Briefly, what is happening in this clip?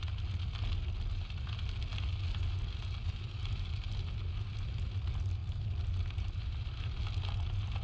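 Steady rumble of air rushing over the microphone while riding a bicycle, with a fainter higher hiss and no change in level.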